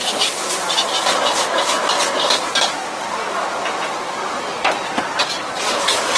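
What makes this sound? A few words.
wok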